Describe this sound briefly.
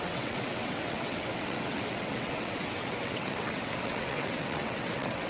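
Kali River running high through whitewater rapids: a steady, loud rush of water with no break.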